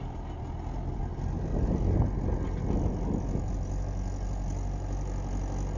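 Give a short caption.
Diesel engines of a Mahindra 575 DI and an Eicher 242 tractor running under heavy load, the Mahindra towing the Eicher and its sugarcane-laden trolley up a slope.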